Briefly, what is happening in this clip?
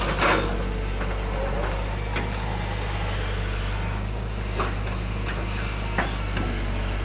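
Hydraulic excavator's diesel engine running steadily under working load as it digs mud out of a ditch.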